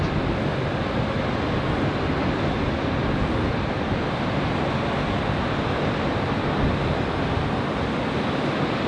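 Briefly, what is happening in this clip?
A Boeing 747 freighter's four jet engines at takeoff power through the takeoff roll and lift-off: a steady, even rush of noise heard from a distance.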